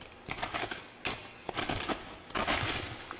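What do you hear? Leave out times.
Refrozen powdery ice being handled and eaten.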